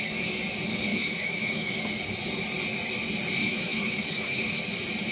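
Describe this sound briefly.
Kitchen faucet running steadily into a stainless steel sink, the stream splashing over a kitten as the soap is rinsed off.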